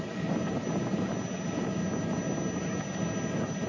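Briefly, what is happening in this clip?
Helicopter in flight, heard from inside the cabin: a steady drone of engine and rotor noise with a thin high whine over it.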